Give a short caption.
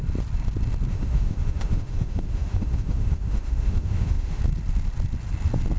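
Wind buffeting the microphone of a camera on a moving bicycle: a loud, steady low rumble that flutters constantly.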